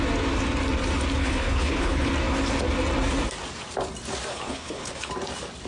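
Gloved hands kneading crumbly pecan cookie dough in a glass bowl: faint squishing and rustling over a low steady hum. It cuts off a little past halfway, leaving near silence with a few faint clicks.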